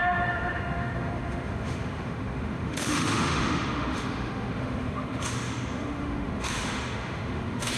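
Sharp clacks from a rifle drill in a marble hall: one loud knock about two and a half seconds in, then lighter clacks roughly every second or so, each followed by an echo.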